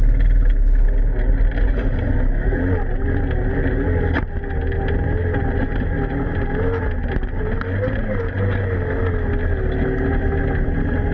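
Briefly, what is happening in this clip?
Odes 400 ATV engine running steadily under load, its pitch wavering with the throttle, as the quad pushes through broken ice and shallow water, with scattered knocks from ice slabs against the machine.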